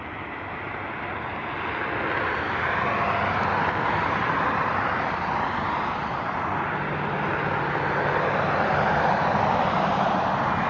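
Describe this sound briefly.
Twin-engine business jet on approach with its gear down.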